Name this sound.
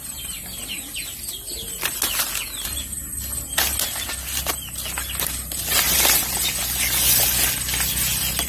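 pruning shears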